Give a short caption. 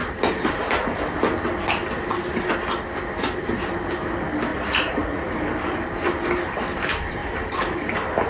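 Close-up eating sounds as food is eaten by hand from a plate: chewing, with many scattered sharp clicks and light taps.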